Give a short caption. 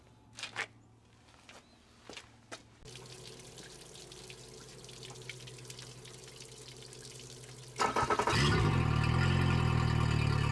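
A few clicks and knocks as a flushing muff is clamped onto a Yamaha 50 hp four-stroke outboard's lower unit.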